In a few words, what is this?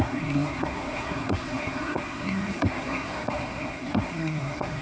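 ticking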